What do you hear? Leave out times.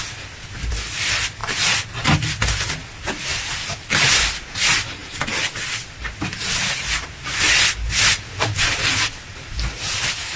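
Loose, dry earth being scraped and scooped by hand into a bucket, in irregular rasping strokes.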